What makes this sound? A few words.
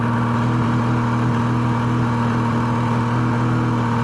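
snowmobile engine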